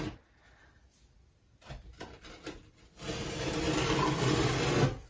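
A scraper blade scraping thinset mortar off the edge of a glass tile mosaic: one scraping stroke ends just after the start, a few light clicks follow, and a second, longer scrape runs from about three seconds in to near the end.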